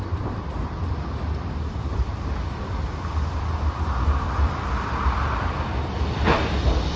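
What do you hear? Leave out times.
Hiroden 1000-series Green Mover LEX low-floor tram approaching on wet street track.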